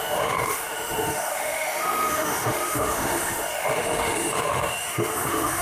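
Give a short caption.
Electric hand mixer running at low speed, its beaters churning thick cake batter in a plastic bowl to mix in freshly added flour. The motor sound rises and falls unevenly as the beaters move through the batter.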